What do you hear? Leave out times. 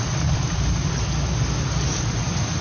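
Steady high-pitched insect drone, unbroken throughout, over a low rumble and a few faint clicks.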